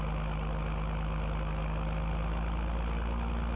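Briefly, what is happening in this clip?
John Deere 6910 tractor's six-cylinder turbo diesel engine running.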